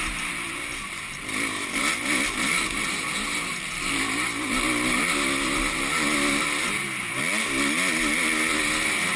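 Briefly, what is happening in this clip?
Motocross bike engine revving up and down again and again as the throttle is opened and shut through the corners and jumps, heard close up from a camera on the bike.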